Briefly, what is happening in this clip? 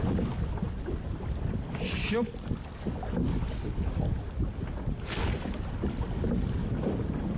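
A llaüt being rowed at sea: wind buffets the microphone over the steady rush of water along the hull.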